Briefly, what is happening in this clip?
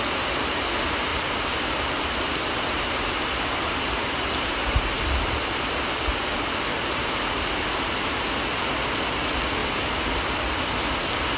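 Heavy rain falling steadily, a constant hiss of downpour.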